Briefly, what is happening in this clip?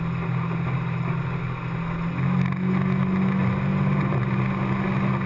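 A 50 hp outboard motor running steadily, driving the boat along at speed.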